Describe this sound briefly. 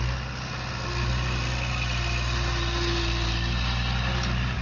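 Kubota tractor's diesel engine running under load while the tractor pushes loose soil with its front blade.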